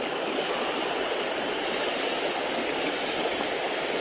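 Steady rush of a shallow creek's water flowing.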